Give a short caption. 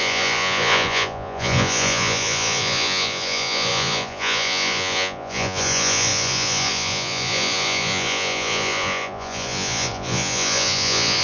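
Turning tool cutting into a large log blank spinning on a wood lathe: a continuous rough shearing noise as shavings fly off.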